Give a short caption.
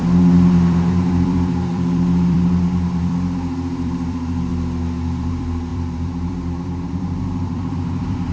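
A pipe organ (Wolff & Associés opus 24, 1981) holds a cluster of low sustained notes that beat against one another in a fast throbbing pulse. Above them is a faint buzzing haze from amplified percussion vibrating in sympathy with the organ.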